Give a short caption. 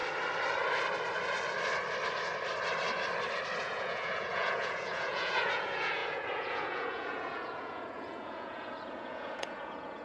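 Gas turbine of a radio-controlled Vampire model jet whining and rushing as the plane flies past.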